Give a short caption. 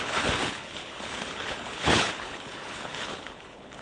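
A tarp rustling and flapping as it is shaken out and caught by the wind, in several quick swishes.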